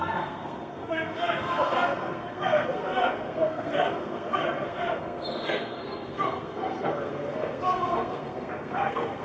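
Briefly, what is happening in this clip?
Many overlapping shouting voices of football players and coaches during drills, echoing in a large indoor practice hall, with scattered sharp thuds and claps.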